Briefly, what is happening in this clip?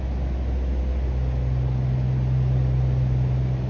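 Compact loader's diesel engine running steadily, its pitch shifting as it works.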